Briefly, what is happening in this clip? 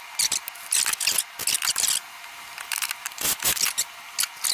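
Bursts of rapid sharp clicking and rattling as wood blocks are screwed down to a plywood plate and handled, with short quieter gaps between the bursts.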